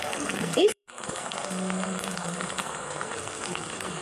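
Onions and spices frying in hot oil in a pot: a steady sizzle with small crackles. A short rising voice-like sound comes just before a second in, then the sound cuts out for a moment before the sizzling resumes.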